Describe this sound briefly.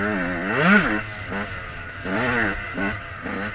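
Dirt bike engine being ridden hard over rough trail, the revs rising and falling again and again as the throttle is opened and closed.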